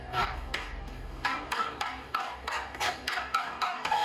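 A metal spoon tapping and scraping against a wooden cutting board, knocking chopped cilantro off it into a glass bowl: a rapid string of sharp wooden knocks, about three a second.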